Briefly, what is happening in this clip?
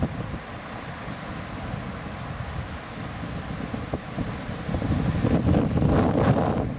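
Wind buffeting the microphone over lake surf breaking on a sandy beach.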